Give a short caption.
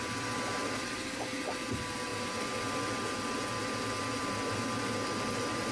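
Small milling machine's spindle motor running steadily with a 6 mm drill cutting into a metal conrod blank: a steady whine with a few light ticks.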